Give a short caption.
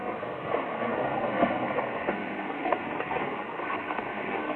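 Team of two Belgian draft horses pulling a metal drag over a dirt yard.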